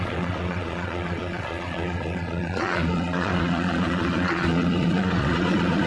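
Diesel engine running steadily at idle during a test run after its injection pump plungers were cleaned, to check whether the knocking remains. A few short noisy bursts sound over it from about two and a half seconds in.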